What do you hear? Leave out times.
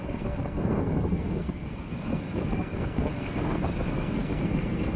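Steady traffic and wind rush heard from a vehicle moving along a road bridge, with other vehicles passing.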